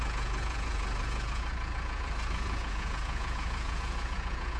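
A heavy engine idling steadily, a constant low drone with no change in speed.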